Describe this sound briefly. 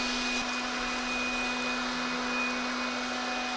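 A car-drying air blower blowing hard.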